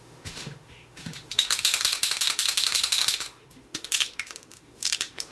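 A rapid rattle of small hard clicks lasting about two seconds, starting about one and a half seconds in, with a few single clicks before and after.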